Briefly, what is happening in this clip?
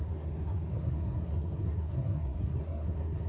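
Tosa Kuroshio Railway 9640-series diesel railcar's engine idling while the car stands still, a steady low rumble with a faint even hum above it, heard from inside the passenger cabin.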